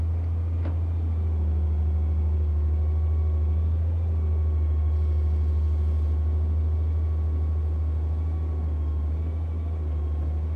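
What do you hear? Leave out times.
Daewoo excavator's diesel engine running steadily with a deep hum.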